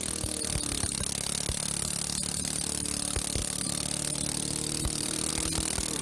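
Briggs & Stratton Quantum single-cylinder lawnmower engine running loud at full throttle with no muffler, with occasional knocks under the deck. It then cuts out suddenly near the end, when the blade bogs in a big patch of dirt. The stop is abrupt enough to be taken at first for a thrown rod.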